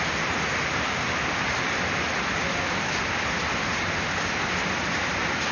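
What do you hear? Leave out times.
Steady rain falling on garden plants and wet pavement, an even hiss with no breaks.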